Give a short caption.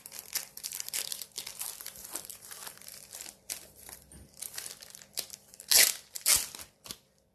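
Clear plastic wrapping crinkling and crackling as a rolled diamond painting canvas is handled.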